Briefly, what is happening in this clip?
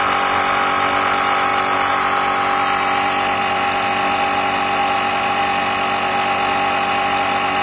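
The air compressor built into a Motomaster Eliminator 1400 booster pack running: a steady mechanical hum that starts at once and holds level throughout.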